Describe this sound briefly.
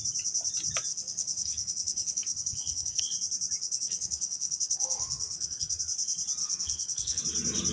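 Steady, high-pitched chirring of insects.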